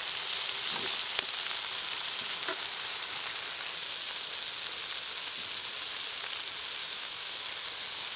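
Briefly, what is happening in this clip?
Chopped tomatoes dropped into a hot frying pan with kofta patties and vegetables, starting a loud sizzle.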